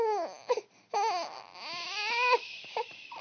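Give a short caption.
A young infant fussing and crying.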